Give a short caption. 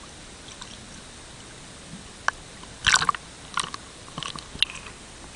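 Underwater clicking and crackling: sharp irregular clicks in clusters.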